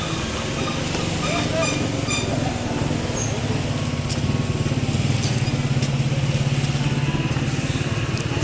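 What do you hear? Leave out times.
Street traffic.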